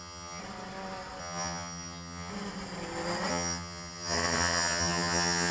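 Quadcopter's brushless motors and 8x4.5 two-blade propellers buzzing in flight, the pitch rising and falling as the throttle changes. The buzz gets louder about four seconds in.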